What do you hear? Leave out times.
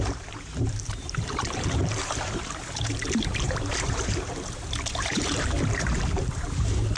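Kayak being paddled: water splashing and sloshing at irregular intervals as the paddle blades dip, over a steady low rumble of wind buffeting the microphone.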